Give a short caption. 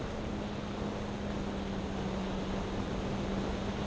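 A model aircraft's motor and propeller, heard from the plane itself as a steady pitched drone. The pitch creeps up a little.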